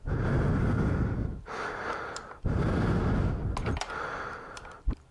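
A man breathing hard from exertion, four heavy breaths in a row, as he strains to force a rubber airbox boot onto a carburetor. A couple of sharp clicks come near the end.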